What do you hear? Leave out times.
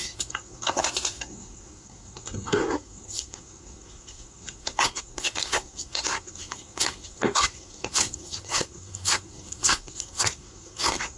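Slime handling sounds.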